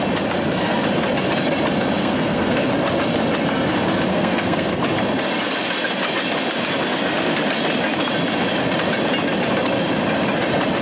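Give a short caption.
Freight train of covered hopper cars rolling steadily past, steel wheels rumbling on the rails and clicking over rail joints.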